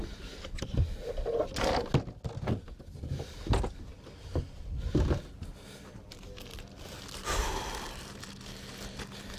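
Fishing gear knocking and scraping against a boat's deck and gunwale as it is handled, with about five sharp knocks over the first six seconds. A low steady hum comes in near the end.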